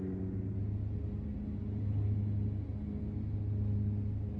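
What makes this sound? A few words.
airplane engine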